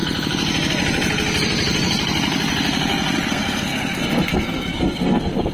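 Single-cylinder diesel engine of a two-wheel walking tractor pulling a trailer, chugging with a rapid even beat as it drives past and away. A few louder thumps come about four to five seconds in.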